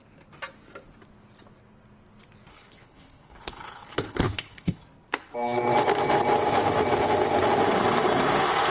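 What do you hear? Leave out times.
Countertop blender puréeing tomatoes, basil and milk into a liquid gelato base: a few knocks of the jar and lid.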